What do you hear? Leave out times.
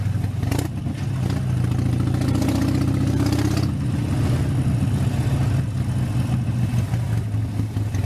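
Harley-Davidson Sportster 72's 1200 cc V-twin running steadily at low speed in traffic.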